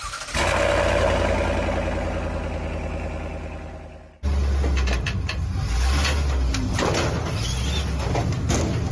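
A steady pitched drone fades away over about four seconds. Then a truck's V8 engine cuts in, running loud through its exhaust: a deep rumble that surges and wavers.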